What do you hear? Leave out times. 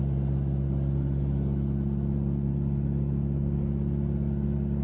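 Car engine pulling steadily up a steep mountain pass: one loud, even engine note that holds at a constant pitch under load.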